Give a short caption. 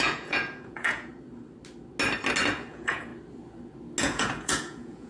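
Small ceramic dishes clinking and knocking against a non-stick frying pan as ground spices are tipped and scraped out onto a fish steak, in five or six short clusters of taps with pauses between.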